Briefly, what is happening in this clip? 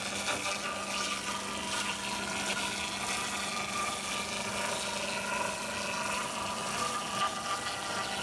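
Electric log-rounding machine running, its rotary cutter head shaving bark and wood from a pole as it is fed through: a steady motor hum with whining tones and the rasp of cutting.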